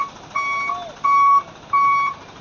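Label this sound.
reversing alarm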